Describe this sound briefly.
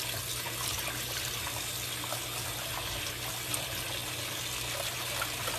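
Kitchen faucet running into a plastic tub of water in a steel sink, splashing as a pork ham is rubbed and rinsed by gloved hands.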